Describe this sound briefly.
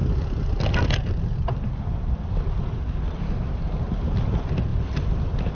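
Wind buffeting the microphone on a moving bicycle, a steady low rumble, with occasional knocks and rattles as the bike rides over paving.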